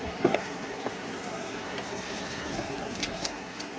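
EcoFlow Wave 2 portable air conditioner running in cooling mode: a steady fan and airflow rush with a faint steady whine under it. Two light knocks come about half a second and a second in.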